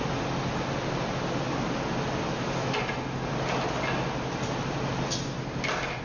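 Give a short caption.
Steady roar of a glass studio's fans and furnace.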